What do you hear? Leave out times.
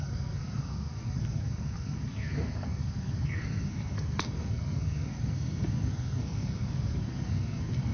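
Outdoor ambience: a steady high insect drone over a low hum.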